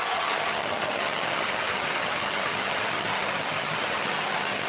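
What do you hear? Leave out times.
Kendo sparring: four sharp cracks of a bamboo shinai striking armour, each with a shouted kiai.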